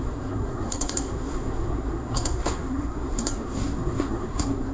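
Computer mouse and keyboard clicking: a quick run of three or four clicks about a second in, then scattered single clicks, over a faint steady hum.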